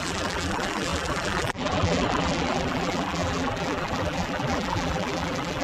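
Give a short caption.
Fast, turbulent river water rushing steadily.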